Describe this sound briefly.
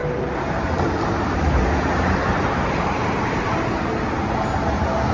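Steady city street traffic noise, a continuous rumble and hiss of passing cars.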